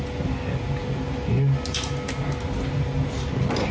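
Scissors snipping wire: a few short, sharp clicks, the clearest about two seconds in and just before the end, over a faint steady hum.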